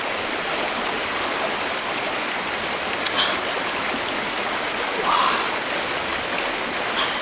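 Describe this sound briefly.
Steady rushing of a shallow, rocky river, with a few sharp clicks and short chirps over it.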